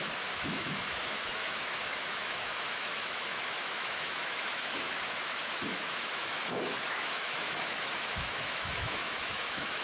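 Heavy rain pouring down steadily, with a few soft low thumps.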